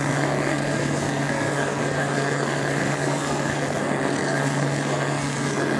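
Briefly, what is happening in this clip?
Steady drone of a motorboat engine running at constant speed, over a continuous rush of water and wind noise.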